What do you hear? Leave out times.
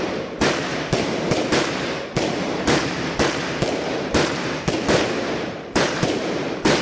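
Cassette-style firework barrage.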